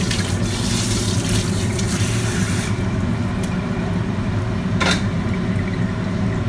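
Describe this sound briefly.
Water running from a kitchen tap into a metal wok.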